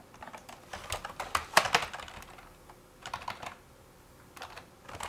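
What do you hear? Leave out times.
Typing on a computer keyboard: runs of quick keystroke clicks broken by short pauses.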